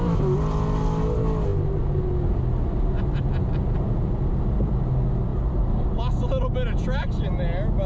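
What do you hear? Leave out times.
Camaro SS V8 heard from inside the cabin, running steadily at a cruise.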